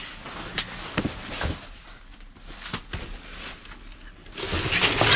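Boxes being handled and shifted: a few scattered knocks, then about four and a half seconds in a louder rustling clatter with glass clinking inside.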